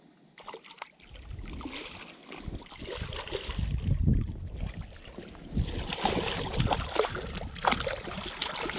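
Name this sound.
water splashing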